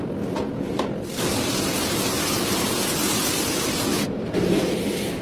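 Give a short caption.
Stiff brush scrubbing a wet, foam-covered rug.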